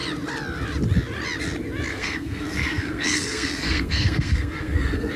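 Many wetland waterbirds calling at once across a marsh lagoon, in short overlapping harsh calls, over a low wind rumble on the microphone.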